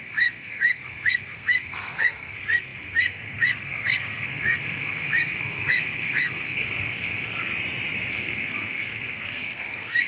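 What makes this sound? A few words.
duck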